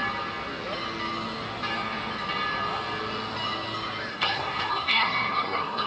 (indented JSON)
{
  "title": "Sevilla, Provinz Sevilla, Spanien - Sevilla - street marathon",
  "date": "2016-10-10 09:30:00",
  "description": "On the Calle Parlamento de Andalucia. The sound of the bells of the Macarena Church and hundrets of feets running at a city marathon.\ninternational city sounds - topographic field recordings and social ambiences",
  "latitude": "37.40",
  "longitude": "-5.99",
  "altitude": "9",
  "timezone": "Europe/Madrid"
}